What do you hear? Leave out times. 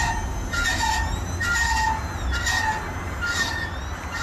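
Freight train of autorack cars rolling past over a low steady rumble.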